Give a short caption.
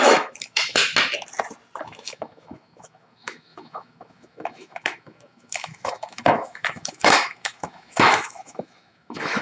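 Plastic shrink wrap being cut and torn off a sealed trading-card box, crinkling in irregular bursts, with clicks and knocks as the box is handled and opened.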